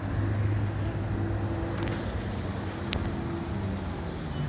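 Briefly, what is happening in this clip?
Diesel engine of a Mack front-loader garbage truck idling steadily with a low, even hum.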